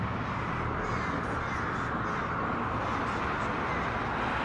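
American crows cawing, over a steady wash of road traffic noise.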